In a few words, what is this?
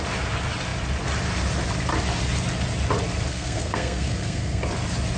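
stirring pan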